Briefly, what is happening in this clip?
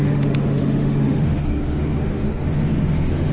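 Engine of a Mercedes-Benz Citaro city bus running while the bus stands still.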